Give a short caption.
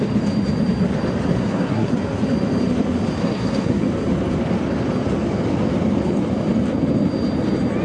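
A train hauled by the NZR Ka class 4-8-4 steam locomotive No. 942 rolling past, its wheels clattering over the rail joints in a steady, loud rush.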